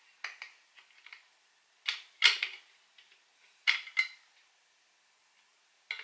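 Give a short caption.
Glazed ceramic piggy bank being handled.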